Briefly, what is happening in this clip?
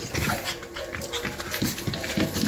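Yorkshire terrier puppies snuffling and scuffling right at the microphone, with soft rustles and bumps.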